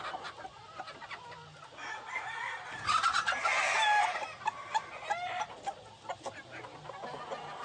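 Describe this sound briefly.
Gamefowl rooster and hens clucking.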